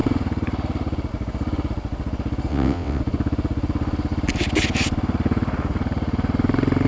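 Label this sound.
motorcycle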